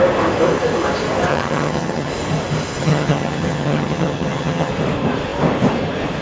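Metro train running through a tunnel, heard from inside the car: a steady rumble of wheels on rails with irregular clacks. A thin, high wheel squeal comes in about half a second in and lasts a couple of seconds.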